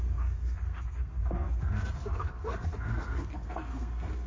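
Alaskan Malamute making a string of short, whiny vocal noises that bend up and down in pitch during rough play, most of them from about one and a half seconds in.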